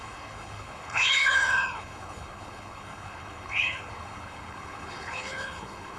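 Domestic cat meowing three times: a loud drawn-out meow about a second in, a short one a couple of seconds later, and a softer drawn-out one near the end.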